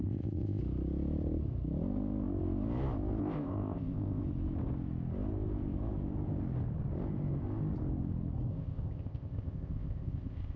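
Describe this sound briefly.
450 cc motocross bike engine heard on board, with its revs rising and falling again and again as the rider accelerates and backs off. A few short knocks come through over it.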